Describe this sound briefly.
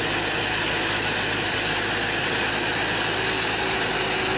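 Tractor engine running steadily while driving a tractor-mounted Seppi M stone crusher across stony ground, with a continuous grinding mechanical noise.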